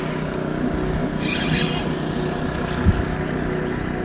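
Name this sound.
fishing reel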